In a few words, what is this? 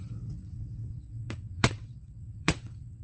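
knocks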